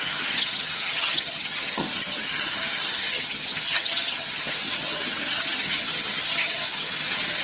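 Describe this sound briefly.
Tap water running steadily into a bathroom sink and splashing as foaming face wash is rinsed off by hand.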